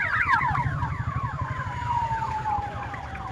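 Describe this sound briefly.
Sirens of vehicles with flashing red and blue lights: one gives a rapid string of falling chirps, another a slow wail that dips and rises again. A low rumble of passing traffic runs underneath.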